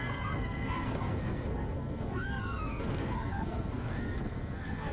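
Wind buffeting the microphone and the rumble of the Slinky Dog Dash roller coaster train running at speed, with riders' whoops and cries rising and falling over it.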